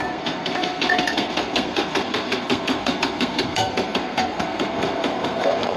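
Wire whisk stirring a liquid cleaner mixture in a ceramic bowl, its wires clicking against the bowl in quick, even strokes, several a second.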